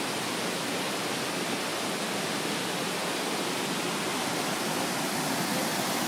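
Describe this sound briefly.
Waterfall and whitewater creek rushing over rocks.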